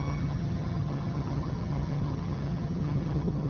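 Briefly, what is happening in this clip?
Bucket truck's Caterpillar 3116 turbo diesel running steadily.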